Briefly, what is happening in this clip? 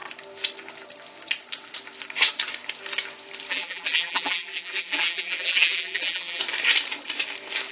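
An egg frying in a small non-stick pan, sizzling with a dense crackle of sharp spits and pops.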